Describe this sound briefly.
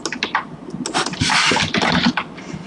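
Typing on a computer keyboard.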